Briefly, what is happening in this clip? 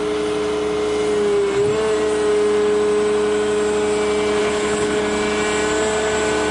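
Volvo C-Series wheeled excavator's engine running steadily while its hydraulics lower the boom and arm into the transport position.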